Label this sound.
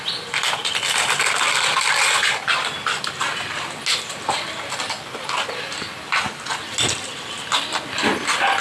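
dog eating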